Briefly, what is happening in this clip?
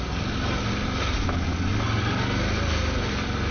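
Can-Am Outlander ATV engine running under a rider on a muddy trail, its note rising and falling with the throttle.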